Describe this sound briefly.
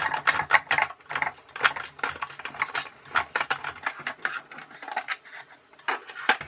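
Plastic toy car parts being handled and pulled apart: many small clicks, rattles and scrapes as the body shell comes off and the chassis with its wheels and gearbox is turned over in the hands.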